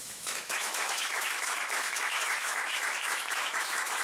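Audience applauding, starting about half a second in and going on at a steady level.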